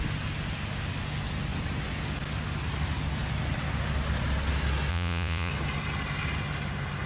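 Steady low rumble of a motor vehicle with an even hiss of rain over it.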